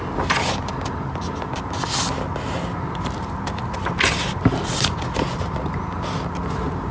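Pages of a paperback manga volume being turned by hand: several brief papery swishes, the loudest a sharp flick about four seconds in.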